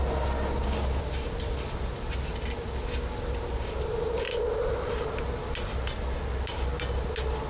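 A steady high-pitched insect trill that breaks off briefly a little past two and a half seconds in. Several sharp clicks in the second half as the blade of a folding bow saw is fitted into its frame.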